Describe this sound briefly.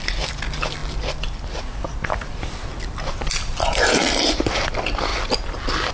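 Close-miked chewing and crunching of juicy watermelon flesh scooped with a metal spoon, with crisp wet clicks throughout.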